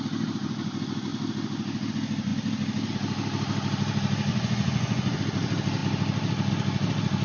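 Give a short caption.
Honda VFR800 VTEC's V4 engine idling through an aftermarket G.P.R. GPE stainless exhaust with the dB killer removed.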